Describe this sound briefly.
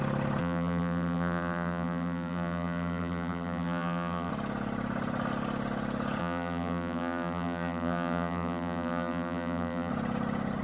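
Old diesel engine on a run stand, running steadily while ether starting fluid is sprayed into it to keep it going.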